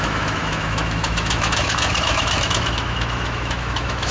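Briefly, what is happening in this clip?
English Electric 12CSVT V12 diesel engine of a Class 37 locomotive running after a very cold start, a steady low idle with even firing strokes.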